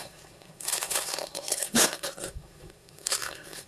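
Crinkling, rustling handling noise of sarees being picked up and moved, in three short bursts.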